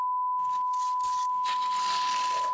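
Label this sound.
test tone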